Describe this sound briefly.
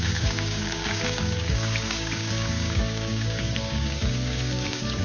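Fresh curry leaves sizzling hard in hot oil of a tadka (tempering of mustard seeds, cumin and asafoetida) in a nonstick kadhai, with many small pops as the moisture in the leaves spits. A spatula stirs through the oil as they fry.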